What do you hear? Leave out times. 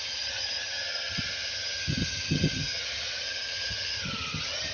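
Toy quadcopter's small electric motors and propellers whining steadily.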